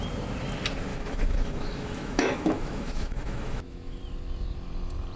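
Wind rumbling on the microphone, with a light clink about half a second in and a louder clink of metal camp gear, briefly ringing, near the middle.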